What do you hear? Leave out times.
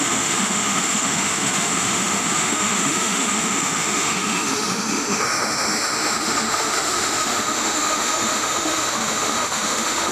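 Heavy, steady rush of water pouring from the wide delivery pipe of a 15 HP pump into a brick channel, with a steady machine whine running through it.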